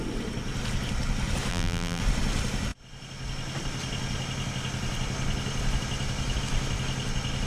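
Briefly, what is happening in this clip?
A sailing yacht's inboard engine running at steady revs while motoring.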